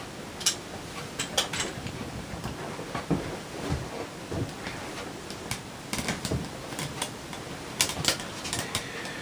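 Scattered, irregular light clicks and knocks, some close together, with no steady rhythm.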